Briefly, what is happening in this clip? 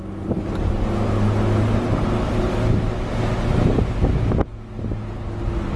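1972 Alfa Romeo Spider 1600's twin-cam four-cylinder engine pulling along the road, its revs climbing and falling back several times through the gears. Wind buffets the microphone in the open car.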